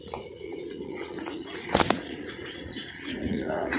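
A few light clinks and clicks, the sharpest about halfway through, over steady low background noise, with faint voices near the end.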